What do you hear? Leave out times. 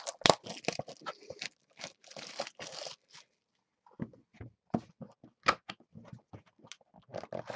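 Cardboard trading-card box being torn open.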